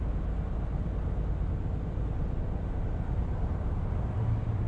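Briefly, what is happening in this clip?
Scania R520 truck heard from inside the cab at highway speed: a steady low engine drone under tyre and road noise.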